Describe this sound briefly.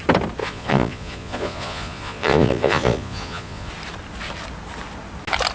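A few light clunks of hard plastic levelling blocks being lifted out.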